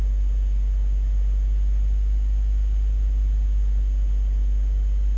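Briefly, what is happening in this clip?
UAZ Patriot engine heard from inside the cabin, a steady low rumble held at slightly raised revs to load it and bring the coolant up to the fan switch's cut-in temperature.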